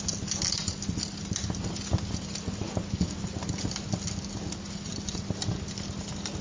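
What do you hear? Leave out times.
Wood logs burning in an open fireplace, crackling with irregular sharp pops over a low steady hum.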